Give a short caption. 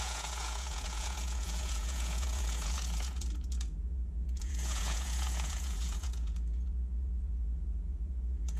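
Dried mixed beans poured from a glass jar into a plastic container, rattling and clattering in three pours.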